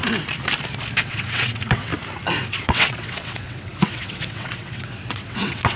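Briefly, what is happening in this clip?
A basketball being dribbled on a packed-dirt court.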